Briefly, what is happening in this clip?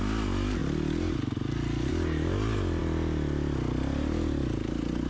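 Enduro dirt bike engine running continuously as it is ridden over a rocky trail, the revs rising and falling with the throttle.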